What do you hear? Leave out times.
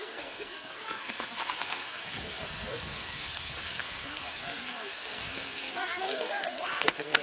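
Steady rushing of a waterfall, with faint children's voices in the background.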